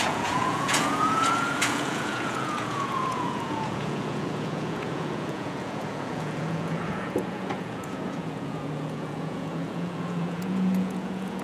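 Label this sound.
fire engine siren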